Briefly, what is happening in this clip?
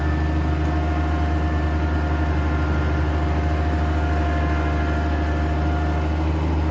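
Skid steer loader's diesel engine running steadily while the machine pushes a pig pen across the ground.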